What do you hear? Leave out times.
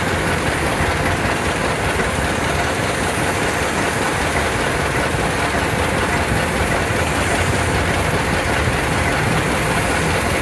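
Old farm tractor engine running steadily while driving in a slow parade.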